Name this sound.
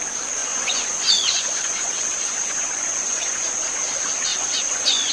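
saltator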